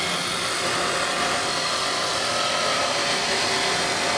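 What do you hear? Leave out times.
Chiun Fong CBL-1150H automatic hydraulic back-knife wood-turning lathe running, its knives cutting a spinning wooden blank into a turned spindle profile. The cutting noise is steady, with its pitch shifting as the knife moves along the workpiece.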